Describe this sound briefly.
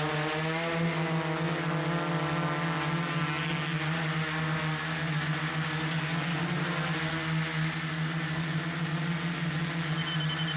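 Multirotor drone's propellers and motors humming steadily, heard from the camera it carries, the pitch wavering slightly as the motors adjust their speed.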